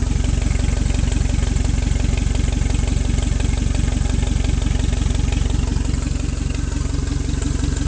forklift running for a short time then shutting it off